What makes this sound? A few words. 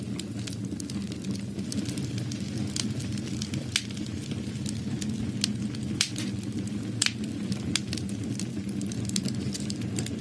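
crackling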